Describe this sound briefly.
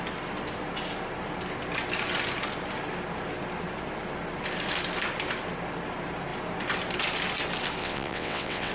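Plastic shredded-cheese bag crinkling and rustling in short bursts as cheese is shaken out of it, over a steady low hum.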